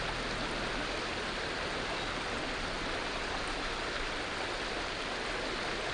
南河, Baguali, Nanzhuang Township - On the river bank
stream, On the river bank, Binaural recordings, Sony PCM D100+ Soundman OKM II
Miaoli County, Nanzhuang Township, 15 September 2017